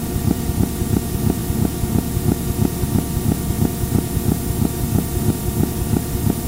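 Steady low hum with faint regular ticking, about five ticks a second, and no programme sound.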